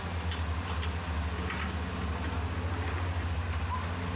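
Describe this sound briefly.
Diesel engines of excavators digging and loading sand, a steady low drone, with a few sharp knocks.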